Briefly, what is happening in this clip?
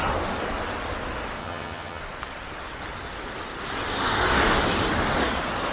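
Black Sea waves washing onto the shore.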